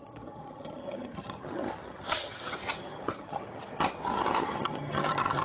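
Stunt scooter's wheels rolling over rough asphalt, getting louder as it comes closer, with a few sharp knocks from the deck and wheels.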